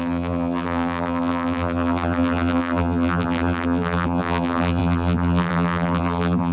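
A vehicle engine running steadily with a low hum, getting louder about two seconds in.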